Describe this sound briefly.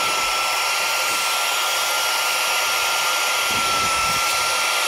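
Carpet extractor's vacuum motor running steadily with a high whine over a hiss of suction, as its upholstery tool is drawn across a wet cloth car seat. The whine dips slightly in pitch a couple of times.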